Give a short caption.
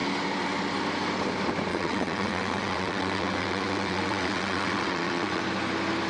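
Diesel engines of a Case IH Magnum tractor and a JCB telehandler running while pushing and compacting silage on a clamp.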